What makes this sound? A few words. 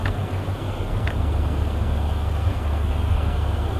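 rifle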